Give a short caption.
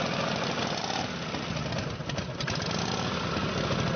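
Vintage Harley-Davidson V-twin being kick-started, with irregular knocks and bursts from the attempts.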